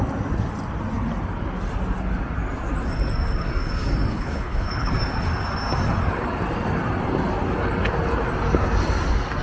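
Steady outdoor background noise with a low rumble, typical of distant road traffic, and a faint thin high tone lasting a few seconds midway.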